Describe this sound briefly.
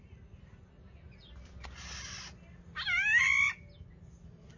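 Black-naped orioles fighting.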